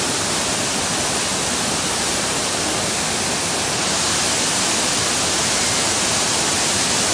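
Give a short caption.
Loud, steady roar of flood-swollen river water crashing over rocky falls and rapids.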